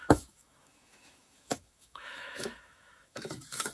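Hands handling and smoothing a dried baby wipe flat on a craft mat: one sharp knock just after the start, then a soft rustle of the wipe being rubbed down, with a few light taps.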